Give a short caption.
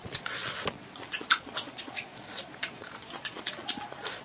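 Close-up chewing and biting on cooked duck pieces: irregular wet mouth clicks and smacks as meat is gnawed off the bone, with a few louder clicks.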